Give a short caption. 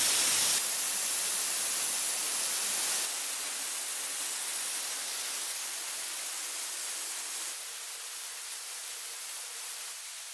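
Waterjet cutting through a stone slab: the high-pressure jet hissing loudly and steadily, dropping in level in several abrupt steps.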